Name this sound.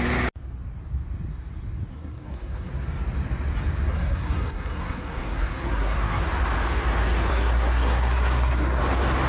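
vehicle engine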